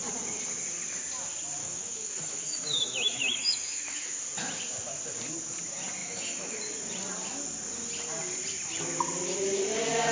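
A steady, high-pitched drone of insects, with a short run of bird chirps about three seconds in.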